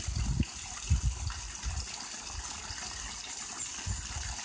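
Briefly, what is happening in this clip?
Water spouting from a pipe outlet and splashing onto rocks into a small pool: a steady, even gush.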